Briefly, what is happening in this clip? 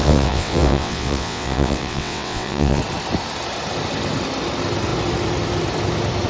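1979 Mercedes-Benz 450SL's 4.5-litre V8 idling steadily shortly after a cold start.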